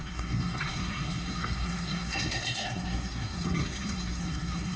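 Curry sauce sizzling in a pan on the hob as it is stirred, with a short ringing sound a little over two seconds in.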